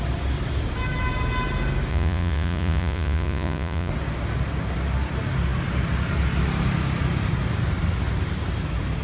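Street traffic running steadily, with a vehicle horn honking once for about a second about half a second in.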